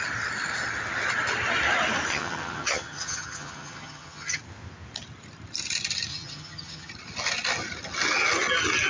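Skateboard wheels rolling on pavement, with a few sharp clacks of the board in the middle.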